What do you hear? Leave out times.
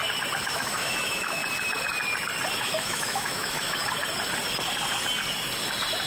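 Steady outdoor background noise with high, steady, insect-like tones.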